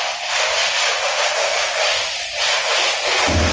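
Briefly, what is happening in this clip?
A hand-held whiteboard duster rubbed briskly back and forth across a whiteboard, wiping off marker writing in quick repeated strokes.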